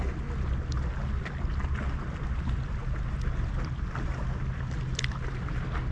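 Seaside ambience: a steady low rumble with wind on the microphone and water lapping, broken by a few small clicks, the sharpest about four and a half seconds in.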